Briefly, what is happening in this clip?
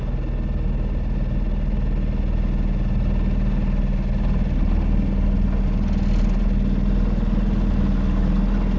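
Outboard motor on a small aluminium boat running steadily with an even low hum.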